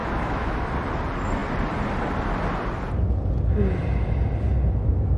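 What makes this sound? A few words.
traffic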